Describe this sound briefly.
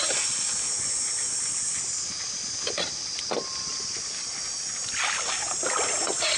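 A metal ladle scraping and knocking against a wok as stir-fried food is scooped out onto a plate, with scattered clicks and clatter.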